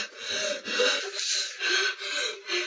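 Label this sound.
breathing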